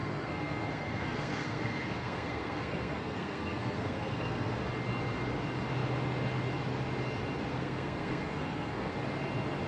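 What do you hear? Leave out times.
Bombardier Dash 8 Q300 turboprop's twin Pratt & Whitney Canada PW123 engines and propellers running steadily as it rolls along the runway: a broad rumble with a steady high whine on top.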